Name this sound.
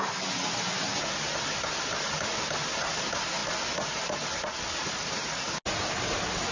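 knocks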